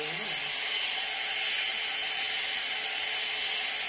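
Corded hot-air round brush (blow-dryer brush) running steadily, its motor and fan blowing air through the bristle barrel as it styles hair.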